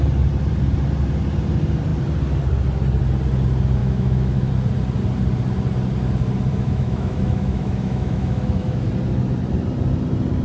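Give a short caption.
Engine and propeller drone of a Cessna 172R, heard from inside the cabin: the four-cylinder Lycoming running steadily on the landing approach.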